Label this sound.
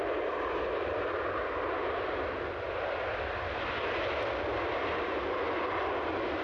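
jet engine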